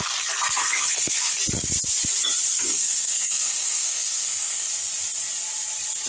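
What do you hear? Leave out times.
Chopped onions sizzling in hot ghee in a metal pot.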